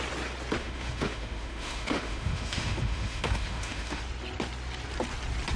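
Sugar cane stalks being chopped with a blade: about eight sharp, short chopping strokes at uneven intervals.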